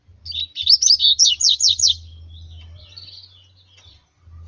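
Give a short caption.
Caged double-collared seedeaters (coleiros) singing.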